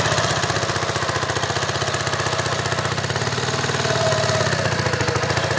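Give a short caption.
Engine of a 1960s Essick tandem road roller running steadily under way, a loud, even, rapid-firing chug.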